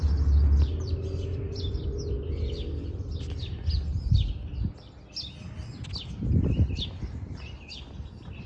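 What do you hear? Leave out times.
Small songbirds chirping in the trees: many short, quick high chirps repeating all through.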